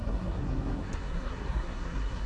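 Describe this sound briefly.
Road noise inside a Toyota Prius driving on a wet road in the rain: a steady low rumble.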